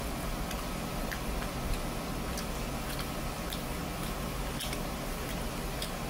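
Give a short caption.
Soft, irregular wet clicks of eating: a person chewing tandoori chicken and tearing the meat apart with the fingers. A steady low hum runs underneath.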